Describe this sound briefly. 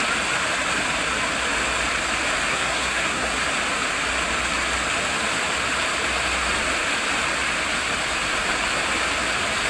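Running water rippling and rushing steadily, like a stream, an even continuous sound with occasional faint low rumbles.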